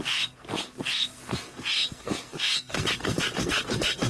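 Hand-pressed bellows air pump inflating an air mattress: a rhythmic whoosh of air with each push, about every 0.7 s, then faster, quicker strokes for the last second and a half.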